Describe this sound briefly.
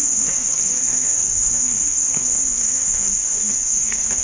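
A chorus of insects making a steady, high-pitched drone, with a few faint ticks underneath.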